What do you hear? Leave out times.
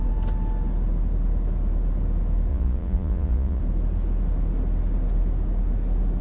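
Steady low rumble of a semi-truck's engine and road noise, heard from inside the cab while driving.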